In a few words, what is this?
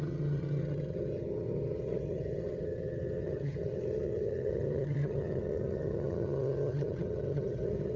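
motorcycle engine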